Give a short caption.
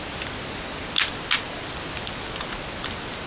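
Scattered sharp plastic clicks and taps from 3D-printed twisty-puzzle pieces being handled and fitted together while a screwdriver tightens a screw into the puzzle's core.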